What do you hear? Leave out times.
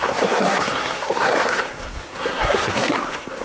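Water splashing and reeds swishing in a shallow marsh as someone moves through it.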